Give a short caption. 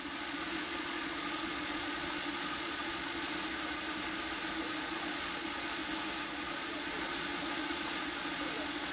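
Narrow-gauge steam locomotive giving off a steady, loud hiss of steam as it runs along the line.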